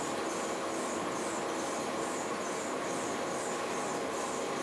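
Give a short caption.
Industrial washer-extractor running.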